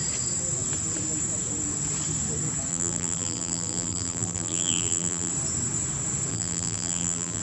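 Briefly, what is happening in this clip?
Steady, high-pitched drone of insects.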